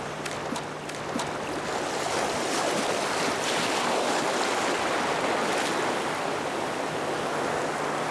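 Shallow surf washing and sloshing around a wading angler, with wind on the microphone. The rush of water swells about three and a half seconds in.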